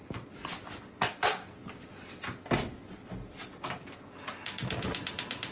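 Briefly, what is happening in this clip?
A few knocks and clicks from a plastic bottle being handled and set down.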